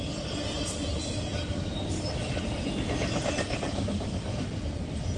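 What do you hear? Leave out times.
Double-stack intermodal freight train passing close by, its steel wheels rumbling steadily on the rails, with thin high wheel squeals sliding in pitch now and then.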